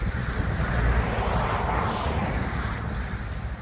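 Wind buffeting the microphone with a low, flickering rumble, and a broad rushing noise that swells about two seconds in and then fades.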